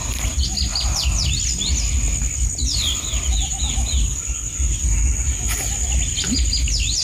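Small birds chirping: quick downward-sweeping chirps repeated in runs, over a steady high-pitched whine and a low rumble.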